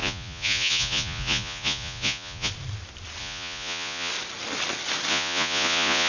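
A quick run of sharp snaps and cracks of twigs breaking in brush. After a cut at about 4 s, a thin plastic sheet rustles and flaps loudly as it is pulled out and spread on the ground, loudest around the middle of its spread.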